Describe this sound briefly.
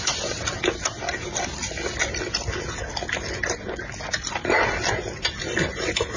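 Close-miked chewing of spicy chicken feet: irregular wet smacks, clicks and slurps from the mouth.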